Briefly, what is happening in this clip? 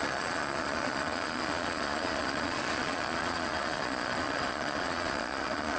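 A CBFI HYF50 plate ice machine running with its refrigeration compressor, making a steady mechanical hum and hiss with a few held tones.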